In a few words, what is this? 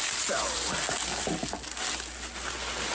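bubble wrap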